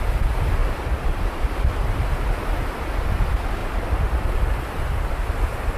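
Sea surf washing onto a beach, recorded outdoors, with wind on the microphone as a steady low rumble.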